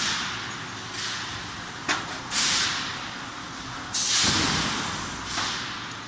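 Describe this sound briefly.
Electro-hydraulic single-arm open-die forging hammer working a red-hot workpiece.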